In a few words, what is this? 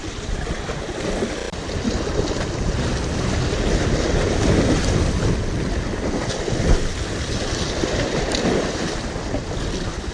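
wind and waves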